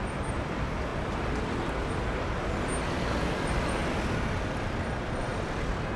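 Steady city street noise dominated by road traffic.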